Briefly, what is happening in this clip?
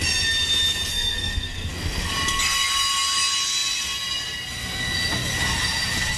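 Train wheels squealing as a passenger train's coaches, gondola and caboose roll past, high ringing squeals that come and go over a steady low rumble of the cars on the rails.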